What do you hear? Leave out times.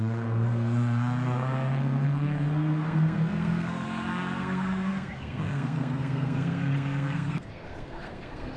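Rally car engine revving hard under full acceleration, its pitch climbing through each gear and dropping sharply at each of several upshifts.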